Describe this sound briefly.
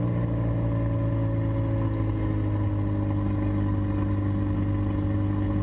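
Demolition derby car engine running.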